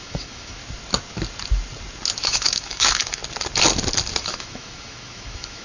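Trading cards and foil card-pack wrappers being handled. A few light clicks come first, then a burst of crinkling rustles about one and a half to three and a half seconds in.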